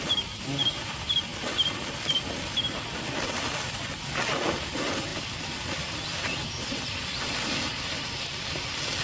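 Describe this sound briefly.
Matches burning along a fuse: a steady hiss.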